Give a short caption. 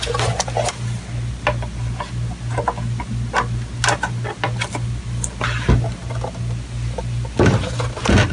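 A power cord being handled and plugged in: scattered clicks and knocks as the plug goes into the back of the network switch and the cord is plugged into a plug-in watt meter.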